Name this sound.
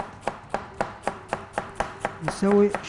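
knife chopping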